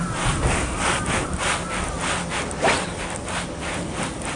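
Fishing reel being cranked steadily on a retrieve, a rhythmic rasping whirr about three or four times a second that thins out near the end.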